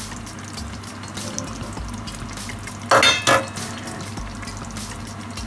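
Two quick ringing clinks of crockery, a soup plate being knocked, about three seconds in, over a low steady hum.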